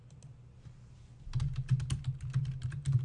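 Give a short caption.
Computer mouse clicks and keyboard clatter at a desk.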